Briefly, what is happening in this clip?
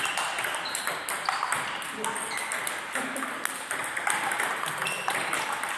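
Table tennis balls clicking on paddles and tables in rallies, many quick hits in irregular succession, with voices in the background.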